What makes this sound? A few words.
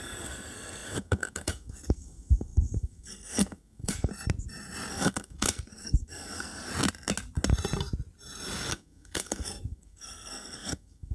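kinetic sand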